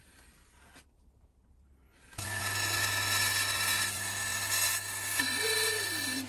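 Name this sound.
power tool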